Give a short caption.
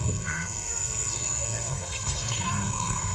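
Bush ambience.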